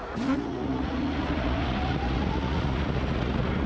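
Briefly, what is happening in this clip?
Electric scooter motors whining and rising in pitch as the scooters accelerate hard up a steep hill, under loud wind buffeting on a scooter-mounted camera and tyre noise on asphalt.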